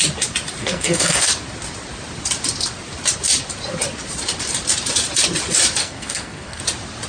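Crisp, irregular crinkling and crackling of a wrapping being handled, a string of sharp little crackles that are loudest about one and a half seconds in and again about three and a half seconds in.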